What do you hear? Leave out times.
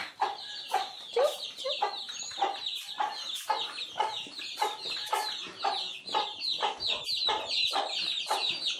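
A hen clucking steadily as she leads her chicks, with the chicks peeping continuously in high, short, falling notes over the clucks.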